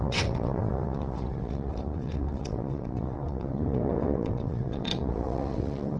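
Small metallic clicks and scrapes of a T25 Torx driver working the screws out of a Harley-Davidson Milwaukee-Eight primary derby cover. There are a couple of sharper clicks near the start and two more later on, over a low steady background hum.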